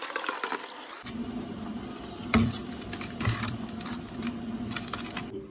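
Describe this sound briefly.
Ragi flour and water being stirred with a steel ladle in a steel bowl: liquid sloshing and the ladle scraping the bowl. Later comes a run of sharp clanks of steel utensils.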